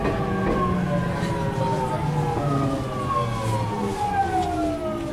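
GTO-thyristor VVVF inverter and traction motors of a JR East 209 series 3000 electric train (motor car MoHa 208-3002) sounding several tones that fall slowly in pitch together as the train brakes into a station, over a low running rumble. A few short knocks come from the wheels.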